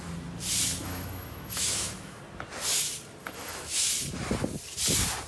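Broom swishing over paving stones, sweeping loose drying rice grain in regular strokes about once a second.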